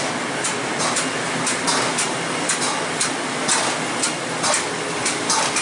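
Plating-line equipment running, including filter pumps: a loud, steady machinery noise with a sharp hissing pulse about twice a second.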